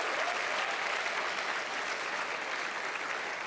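Audience applauding in a large hall, with a few whoops near the start; the clapping eases off slightly towards the end.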